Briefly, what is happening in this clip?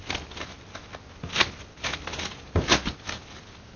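Plastic cling film crinkling in short, irregular rustles as hands wrap it around a ball of fresh egg pasta dough.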